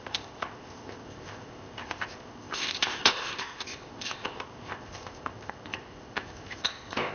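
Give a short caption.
Ratchet wrench clicking in irregular runs as bolts are turned out of the engine's lower timing cover, with metal tool clinks, over a faint steady hum.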